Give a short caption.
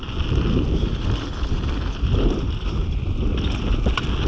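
Downhill mountain bike ridden fast over a dirt trail: wind rushing over the microphone, tyres on dirt, and many short knocks and rattles from the bike over bumps.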